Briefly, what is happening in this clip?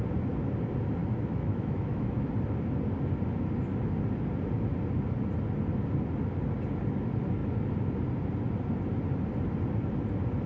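Jet airliner cabin noise during the climb after takeoff: the wing-mounted turbofan engines and the airflow make a steady rush, with a few faint steady tones above it.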